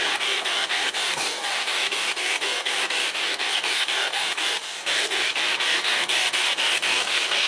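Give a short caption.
Spirit box sweeping through radio frequencies.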